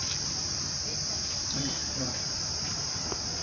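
Steady high-pitched insect chorus, a continuous shrill buzz, with faint low voices in the background.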